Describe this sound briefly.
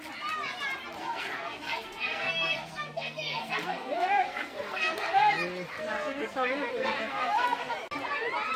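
A crowd of children chattering and shouting over one another, many high voices at once.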